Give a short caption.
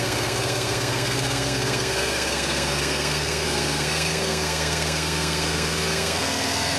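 Deutz F4L1011 four-cylinder diesel engine running on a stand during its run-in, its speed changing in steps several times.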